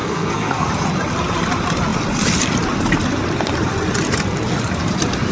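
1/10-scale RC rock crawler (Axial SCX10 II with a brushed 550 motor) crawling slowly over rock and gravel: a steady low drivetrain hum with scattered clicks and crunches from the tyres on stones.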